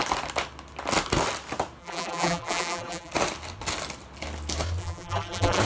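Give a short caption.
Foil (Mylar) party balloons crinkling and rustling in irregular bursts as they are squeezed and handled to get more helium out.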